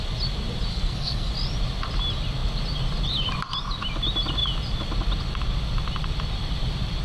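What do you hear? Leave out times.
Small birds chirping and twittering outdoors.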